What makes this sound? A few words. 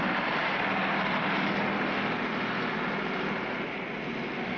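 traffic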